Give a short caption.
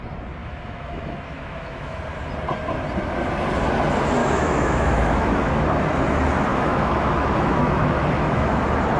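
Six-car V/Line VLocity diesel multiple unit approaching and passing close by at speed.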